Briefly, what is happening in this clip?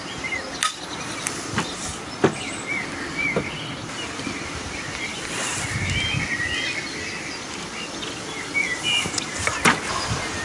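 Sharp metallic clicks, several of them at irregular intervals, as a steel welding magnet is snapped onto and pulled off the head of a steel sledgehammer and the hammer is handled by it.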